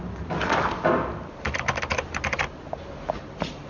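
Soft rustling, then a quick run of about ten light clicks and a few single ones: kittens' claws catching and scratching on a blanket as they play.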